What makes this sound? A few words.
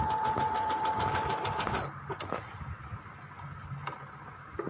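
sewing machine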